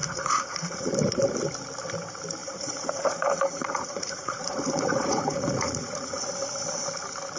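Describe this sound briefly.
Underwater sound of a scuba diver breathing through a regulator.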